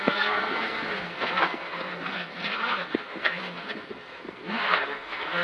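Rally car engine heard from inside the cabin, its pitch rising and falling as the car is slowed and worked through a tight right-hand turn. The engine goes quiet briefly about three and a half seconds in, then picks up again. Short clicks of gravel striking the car run through it.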